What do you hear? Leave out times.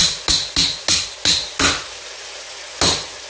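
A cleaver chopping through an ear of corn onto a plastic cutting board.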